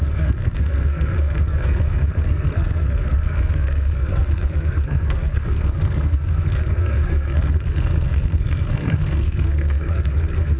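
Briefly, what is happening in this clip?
Loud, steady low rumble of wind and road vibration on a handlebar-mounted GoPro as a road bike rolls up a wet road, with a faint hiss of tyres on the wet surface.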